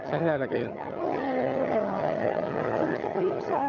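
Overlapping chatter of several people talking among shoppers and vendors, with no single voice standing out.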